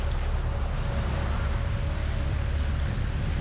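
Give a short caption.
Open canal tour boat under way: a steady low rumble from its motor and the water, with wind buffeting the microphone.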